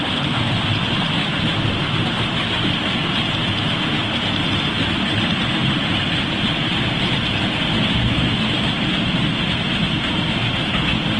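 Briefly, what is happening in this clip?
A train running on rails.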